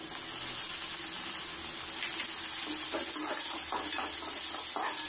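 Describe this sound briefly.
Onions, curry leaves, chillies and tomatoes sizzling in hot oil in a metal kadai, stirred with a slotted steel spoon that scrapes and clinks against the pan over and over.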